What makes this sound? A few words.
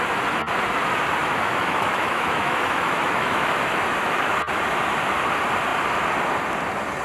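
firework fountain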